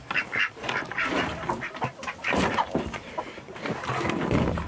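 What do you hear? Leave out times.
Farm poultry calling repeatedly in short calls, mixed with footsteps crunching on snow.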